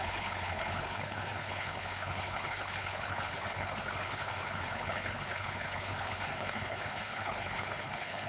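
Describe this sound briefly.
Diesel engine of an Escorts backhoe loader running steadily at a constant pitch while its backhoe arm loads soil.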